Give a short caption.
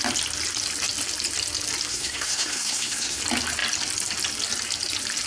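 Apple beignets deep-frying in hot oil in a pan: a steady hiss with scattered crackles. A few light clicks come as a slotted spoon and fork turn the pieces.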